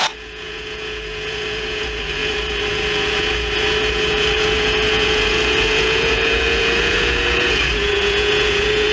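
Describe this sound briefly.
Onboard sound of a 1967 Vollstedt 67B Indy car's Ford four-cam V8 running at speed, its engine note steady and drifting slowly up and down.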